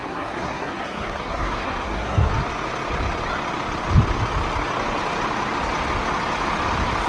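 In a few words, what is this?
truck engine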